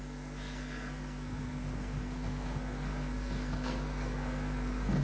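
Steady electrical mains hum through the sound system over faint room noise that slowly grows a little louder. Near the end a low pitched voice or note starts.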